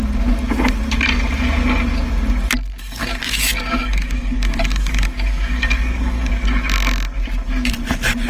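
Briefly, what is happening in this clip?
Land Rover Series 2a engine droning steadily as it drives a snowy trail.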